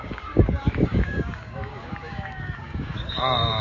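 Sideline spectators' voices at a youth football game, overlapping chatter and shouts, with a short, steady high-pitched tone near the end.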